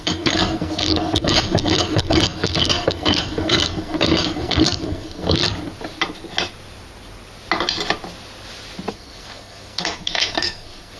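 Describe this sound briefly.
Metal clinks, knocks and rattles of steel sockets and a bench vise being handled while a KX500 swingarm is repositioned for pressing out its bearing.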